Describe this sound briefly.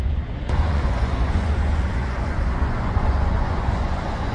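Road traffic on a town street.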